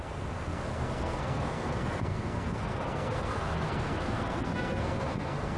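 Steady rushing noise, heaviest in the low end: water cascading down a glass-facade water wall mixed with street traffic, with wind buffeting the microphone.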